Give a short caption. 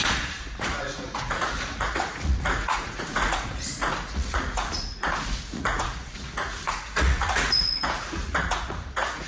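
Table tennis rallies: the ball clicking in quick alternation off the bats and the table, with short breaks between points.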